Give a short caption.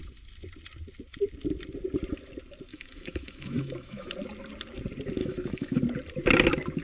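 Muffled underwater water noise picked up by a submerged camera, sloshing and gurgling, broken by several short louder knocks.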